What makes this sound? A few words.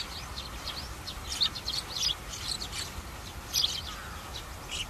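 sparrow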